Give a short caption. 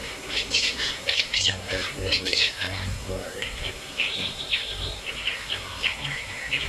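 A chorus of wild birds: many quick chirps and trills.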